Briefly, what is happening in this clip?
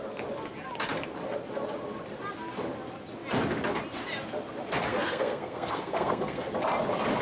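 Busy bowling alley: voices of children and adults chattering, with a few sharp knocks of bowling balls and pins.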